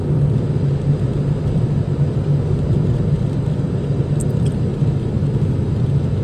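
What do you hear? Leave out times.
Steady engine and road noise of a vehicle cruising along a highway, heard from inside its cabin as a constant low hum.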